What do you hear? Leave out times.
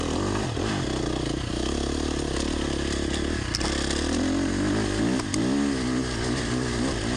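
Dirt bike engine running under load on a rocky trail climb, its revs rising and falling as the throttle is worked, with scattered knocks and clatter from the bike over rocks.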